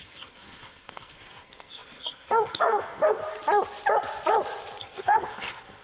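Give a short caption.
Bear hounds barking treed at the foot of a tree holding a black bear.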